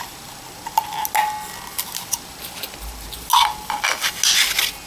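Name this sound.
plastic housing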